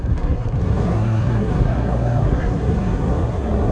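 Motorcycle engine pulling up through the revs over about the first second, then running at a steady pitch while riding, with wind rumble on the microphone.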